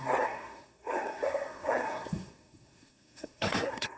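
A dog barking about three times, then a short run of sharp knocks about three and a half seconds in, from the MDF board being moved on the bench.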